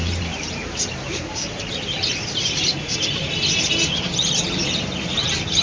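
Many caged budgerigars chirping and chattering at once, a dense, continuous twittering.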